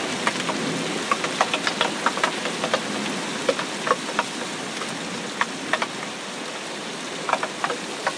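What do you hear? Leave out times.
Rain falling into a shallow flooded puddle: a steady patter with many single drops plinking sharply on the water.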